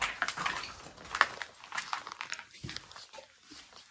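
Footsteps crunching and crackling over rubble and debris on the floor, an irregular run of crunches with a sharp one about one and a half seconds in, then fewer and quieter steps.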